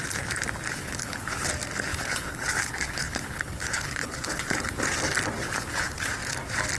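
Banana leaves crinkling and rustling as a leaf-wrapped roll is folded and pressed down at the ends by hand, with faint, irregular crackles.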